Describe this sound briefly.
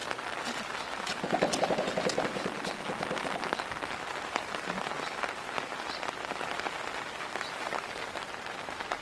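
Heavy pouring rain pattering steadily on surfaces.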